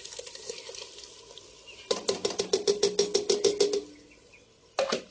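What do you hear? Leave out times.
Blended tomato paste poured into a hot steel pot of fried onions, sizzling.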